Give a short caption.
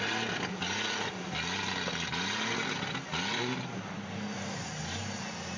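Engine of a heavily modified Jeep Wrangler off-roader revving up and down in short repeated bursts as it crawls over a steep muddy slope.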